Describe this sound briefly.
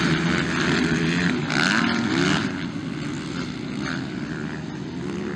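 Several motocross bikes' engines revving hard and overlapping, their pitch rising and falling as the riders work the throttle.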